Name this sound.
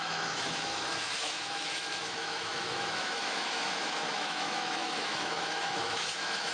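vacuum cleaner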